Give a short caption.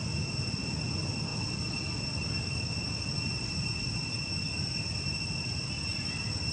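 Steady outdoor background: a constant high-pitched whine holding one pitch throughout, over a low rumbling noise.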